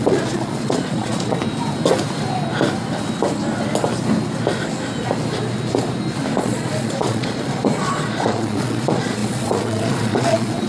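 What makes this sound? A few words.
footsteps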